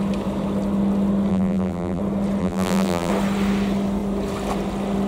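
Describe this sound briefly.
Steady low engine drone from a large container ship and its attending tug, held on one tone throughout. Irregular gusts of wind buffet the microphone.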